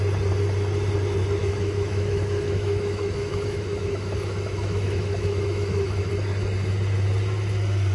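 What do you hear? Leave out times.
Heavy diesel engine of a bulldozer or dump truck running steadily.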